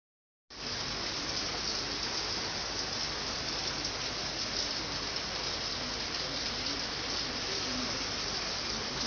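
Heavy downpour: steady, dense rain hitting pavement, puddles and parked cars, starting abruptly a moment in.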